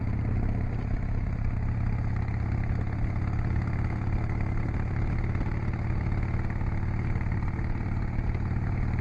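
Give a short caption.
Harley-Davidson V-twin motorcycle engine running steadily under way, with wind rushing over the bike-mounted microphone.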